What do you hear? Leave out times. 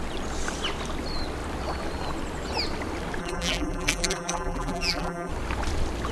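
River water running steadily around a wading angler, with a few short bird chirps and occasional sharp clicks scattered through.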